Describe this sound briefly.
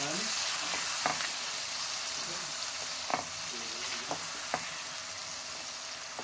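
Split urad (mash) daal sizzling in oily masala in a pan, the sizzle slowly dying down.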